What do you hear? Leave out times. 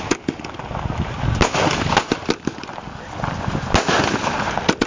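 A 500-shot aerial firework cake firing continuously.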